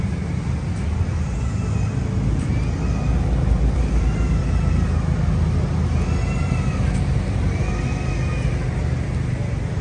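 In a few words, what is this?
child crying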